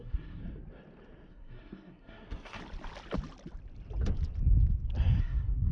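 A hooked queenfish splashing at the surface beside a small aluminium boat, with a sharp spray of splashing about two and a half seconds in, then knocks and low rumbling as the fish is lifted aboard onto the deck.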